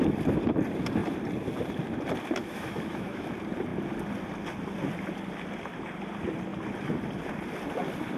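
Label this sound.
wind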